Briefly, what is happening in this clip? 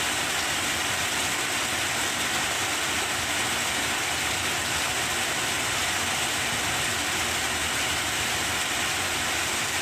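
Rain falling steadily on banana plants: a dense, even hiss with no breaks.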